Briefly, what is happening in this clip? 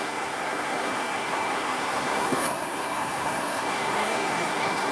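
Road traffic with Mercedes-Benz Citaro city buses driving past: a steady wash of engine and tyre noise.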